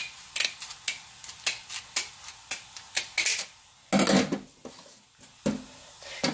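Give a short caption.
Kitchen scissors snipping through the spiny dorsal fin of a whole red snapper: a long run of short, sharp snips, irregularly spaced.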